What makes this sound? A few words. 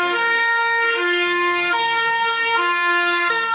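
truck horn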